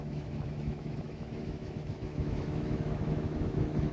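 Motorboat engine running steadily, heard from aboard, with wind on the microphone and a short click at the very start.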